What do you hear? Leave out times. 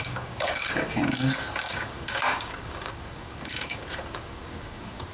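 Hand socket ratchet clicking in short runs as bolts are run down on the engine, with loose clinks of tools and a couple of dull knocks in between.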